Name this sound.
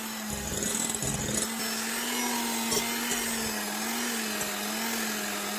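electric mixer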